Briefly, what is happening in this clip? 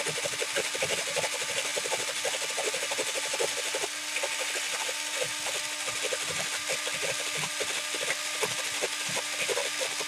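Pencil being sharpened: continuous rapid scraping and clicking over a steady hum.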